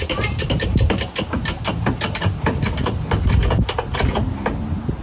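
Four-ton hydraulic bottle jacks being pumped by their lever handles under load as they jack a Land Cruiser's body up off the frame: a rapid, irregular run of metallic clicks and clacks with low knocks.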